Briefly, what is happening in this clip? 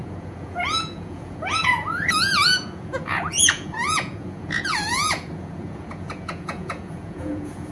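Alexandrine parakeet calling: a long run of short whistled chirps and squawks that swoop up and down in pitch, coming in quick clusters.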